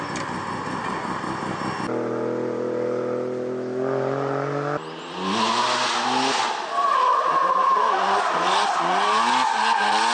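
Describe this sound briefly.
Mazda RX-7 FD drifting: its engine revs rise and fall again and again under hard driving, with tyres squealing through the slides.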